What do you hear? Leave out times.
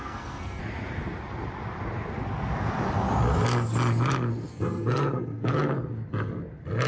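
2018 Ford Mustang GT's 5.0-litre V8 through a 3-inch straight-piped dual exhaust, driven hard.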